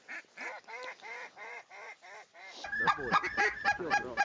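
Hunters blowing waterfowl calls: a steady run of short call notes, about four a second, then several calls at once, louder, with a steady high whistle note among them, as ducks are worked in over the decoys.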